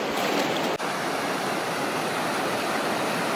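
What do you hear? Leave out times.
The Virgin River's flowing water, a steady, even rush.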